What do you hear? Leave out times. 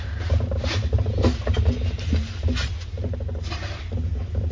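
Hands spreading and pressing thin flatbread dough onto a hot iron pan: soft pats, light scratchy rustles and scattered small clicks.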